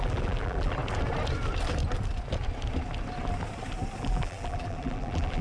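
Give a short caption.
Mountain bike riding fast over a dirt singletrack trail, with heavy wind buffeting the camera microphone and frequent clicks and rattles from the bike over bumps.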